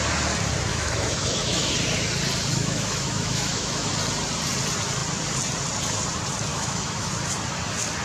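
Steady low outdoor rumble, with a faint falling whine about one and a half seconds in.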